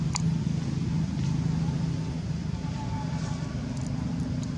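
Steady low hum of an engine running, with a sharp click about a third of a second in.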